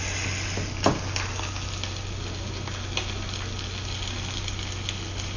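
Eggs and turkey bacon sizzling steadily in a frying pan, with a few short sharp clicks, the loudest right at the start and about a second in.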